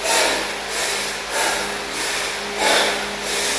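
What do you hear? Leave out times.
A man breathing hard and fast, out of breath from a set of burpees.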